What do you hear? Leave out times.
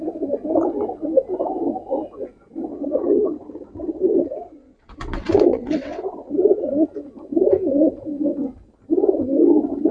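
A crowd of domestic pigeons (Dub wala and Sialkoti breeds) cooing together in many overlapping calls that never stop. A few brief sharp sounds are scattered through.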